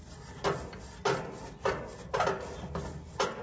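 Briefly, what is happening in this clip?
Short rasping scrapes on a copper line-set stub as it is deburred and scuffed clean with an abrasive pad, so the O-ring of a press fitting will seal.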